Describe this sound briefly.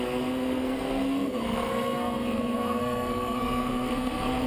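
Alfa Romeo 156 WTCC race car's two-litre four-cylinder engine at high revs, heard from inside the cockpit.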